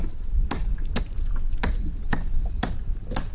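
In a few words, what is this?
chopping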